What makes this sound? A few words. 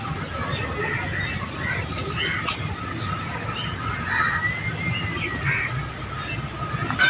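birds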